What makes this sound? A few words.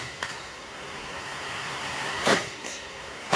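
rifle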